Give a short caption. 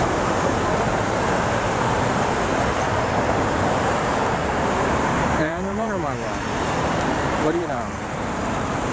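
Steady city street traffic: cars and engines running and tyres rolling as vehicles drive by in slow traffic.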